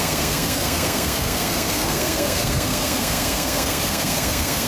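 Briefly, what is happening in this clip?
Steady, even rushing of Kiyomizu Falls, a 75 m-high waterfall, its water plunging into the pool below.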